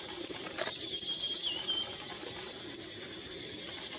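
Yellow-throated fulvetta calling: a quick run of high, thin chips in the first two seconds, then more scattered chips.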